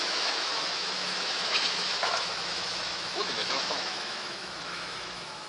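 Nissan Pathfinder's engine running under load as the SUV churns slowly through deep mud, growing fainter toward the end as it moves off.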